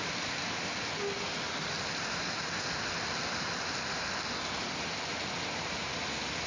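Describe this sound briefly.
Heavy rain pouring steadily onto a street and pavement, a constant hiss.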